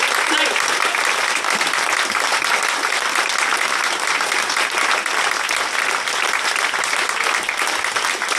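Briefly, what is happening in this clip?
Audience applauding with voices calling out in the crowd.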